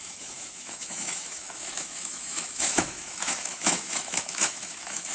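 Shiny metallic gift-wrap paper crinkling and tearing as a present is pulled open by hand, a run of sharp crackles with a few louder rips about three and four seconds in.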